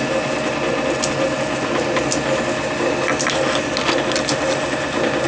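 Steady mechanical hum with scattered light metallic clicks and taps as a small hex-aluminium jig is handled and seated in a lathe's quick-change tool post.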